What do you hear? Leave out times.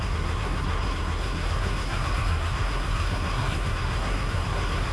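A boat's engine running steadily at sea, a constant low drone with a thin, steady high whine above it.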